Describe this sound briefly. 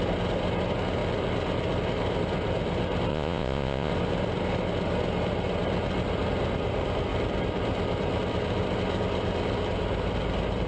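Cabin noise of a Guimbal Cabri G2 helicopter in flight: its four-cylinder Lycoming piston engine and rotors running steadily, with a fast low beat, heard from inside the cockpit during the approach to a low hover over grass.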